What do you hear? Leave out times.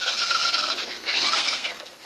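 Traxxas Rustler electric RC truck's brushed motor and gears whining, the pitch rising and falling with the throttle.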